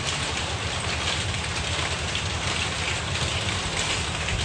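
Heavy rain falling on the roof, a steady, even hiss.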